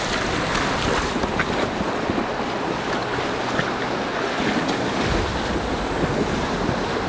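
Small waves washing onto a stony shore with wind buffeting the microphone, and the splashing of wading boots stepping through shallow water.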